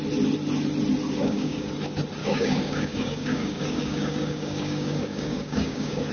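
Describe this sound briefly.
Steady hum of running corn-extrusion machinery, the extruder and the grinder's suction blower, with irregular rattling and scraping as a metal scoop on a suction hose draws extruded corn puffs up into the grinder.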